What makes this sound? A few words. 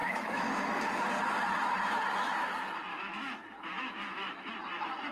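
audience laughter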